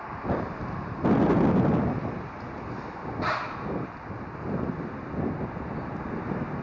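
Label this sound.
e-scooter ride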